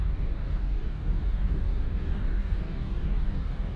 Fuqian Rd., Miaoli City - Next to the tracks
Next to the tracks, The train runs through